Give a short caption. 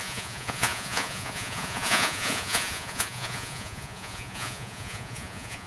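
A hand digging tool jabbing and scraping into packed soil, loosening dirt in a burrow, with uneven crunching strikes.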